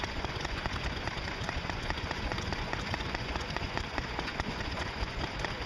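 Single-cylinder Lister stationary engine running steadily at an even pace, its firing strokes coming as a regular beat while it drives a flat belt.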